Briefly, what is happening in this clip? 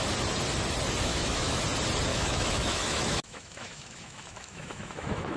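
Heavy typhoon rain and wind as a loud, steady rushing noise.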